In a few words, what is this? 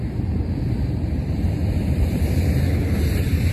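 wind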